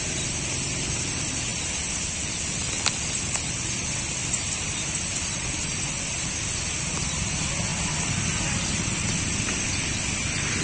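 Steady high-pitched chirring of insects, with a low rumble underneath from a passenger train running in the distance, the rumble growing slightly near the end.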